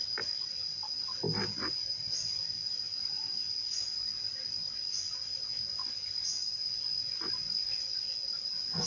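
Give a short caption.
An insect drones steadily at one high pitch.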